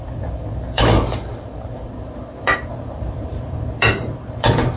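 Four separate knocks and clinks of kitchen utensils against a metal cooking pot, the first, about a second in, the loudest.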